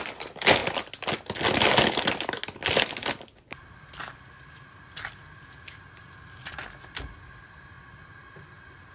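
Plastic pasta package crinkling loudly as it is handled and opened, stopping abruptly about three seconds in. After that, a few faint taps and small splashes as nests of dried tagliatelle are dropped into a pot of boiling water.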